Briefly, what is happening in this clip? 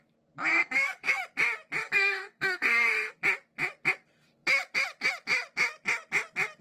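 Basin Calls HalfPint modified double-reed duck call blown by mouth. It gives about six runs of rapid, raspy quacks and chatter, each run broken off by a short pause.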